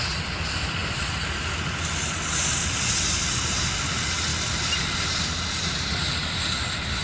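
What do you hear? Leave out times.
Steady wind noise on the microphone over an even low rumble, with no distinct events.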